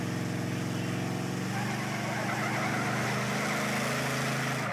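Ford F-350 pickup engines running hard and steady under load in a truck tug of war. About two seconds in, a loud rushing noise joins the engine sound, and both cut off suddenly near the end.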